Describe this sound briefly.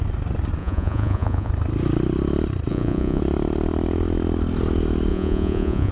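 SSR125 pit bike's small single-cylinder four-stroke engine running under way, heard from the saddle. The revs rise and fall with the throttle, dropping back briefly several times before it pulls again.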